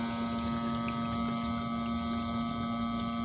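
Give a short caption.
Homemade gasoline vaporizer stove burning with a low rumble of flame, under a strong steady hum.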